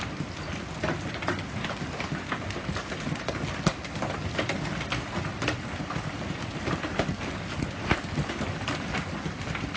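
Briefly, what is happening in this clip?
Hailstorm with rain: a dense, steady patter of many small, sharp hailstone impacts on concrete and grass.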